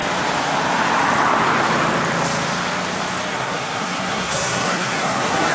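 Road traffic: vehicle engines idling and running slowly, a steady rumble with a low engine hum. Two faint short hisses come through about two and four seconds in.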